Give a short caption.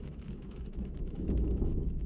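Thunder from a nearby night thunderstorm, a long low rolling rumble that swells and fades in waves over a steady rain hiss.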